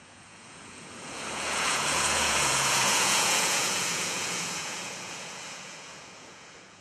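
The four turboprop engines and propellers of a C-130 Hercules as it rolls past along the runway just after touchdown. The sound swells to a peak around three seconds in, then fades steadily away.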